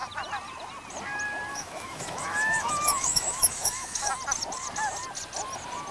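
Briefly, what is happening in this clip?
Seabird colony calling: many short calls overlapping.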